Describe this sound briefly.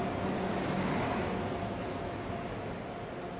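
An electric locomotive and its double-decker coaches pulling into the platform and passing close by. The locomotive's noise is steady.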